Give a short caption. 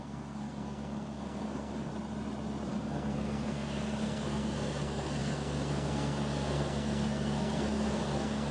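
Cessna 172's four-cylinder Lycoming engine and propeller at full takeoff power during the takeoff roll, heard from inside the cabin as a steady drone.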